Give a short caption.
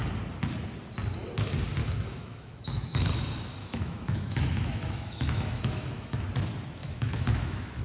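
Several basketballs bouncing and being dribbled on a sports hall floor, an irregular run of thuds, with short high squeaks from sneakers on the court.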